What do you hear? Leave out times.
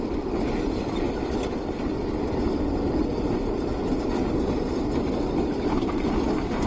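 Go-kart's small single-cylinder 5 HP engine running hard at speed, mixed with heavy wind rush on the onboard camera.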